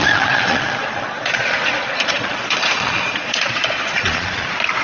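Ice hockey practice: skate blades scraping and carving the ice, with several sharp clacks of sticks striking pucks, and faint voices of young players.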